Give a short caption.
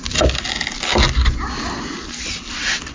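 A knife cutting through a crisped-pita gyro pizza on a cutting board: three short knocks and crunches.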